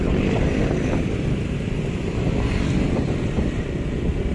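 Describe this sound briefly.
Steady wind rumble buffeting the microphone while riding along a road, mixed with the drone of motorbike engines and traffic.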